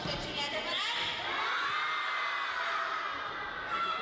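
A crowd of children shouting and cheering together, swelling about a second in.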